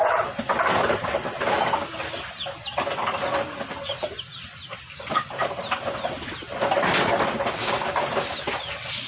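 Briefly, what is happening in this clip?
Chickens clucking: short calls scattered throughout.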